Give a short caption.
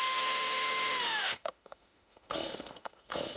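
Greenworks 60V brushless battery chainsaw spinning up to speed almost instantly, holding a steady high whine.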